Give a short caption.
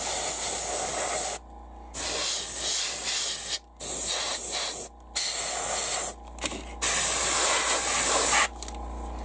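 Airbrush spraying acrylic paint in light mist coats: a steady hiss of air that starts and stops as the trigger is worked.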